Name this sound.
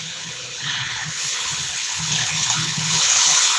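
pouring water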